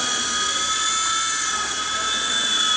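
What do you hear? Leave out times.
Micro RC helicopter's small electric motors and rotors running with a high-pitched whine whose pitch wavers up and down as the throttle changes.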